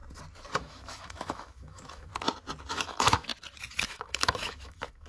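Cardboard toy box being opened by hand: its taped front flap pulled open with a run of short tearing and scraping sounds, the loudest a little past three seconds in.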